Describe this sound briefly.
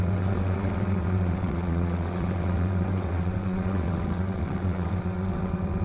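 XK X380 quadcopter's motors and propellers buzzing steadily in flight, heard close up from its onboard camera, the pitch wavering up and down as the throttle changes.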